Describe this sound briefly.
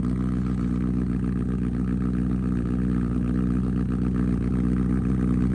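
Honda CB1000R's inline-four engine with a CS Racing full aftermarket exhaust, cold-started.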